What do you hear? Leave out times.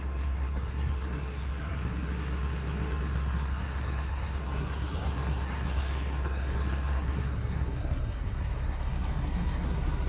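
Tennant 830-II street sweeper truck's engine idling steadily, with a strong low hum.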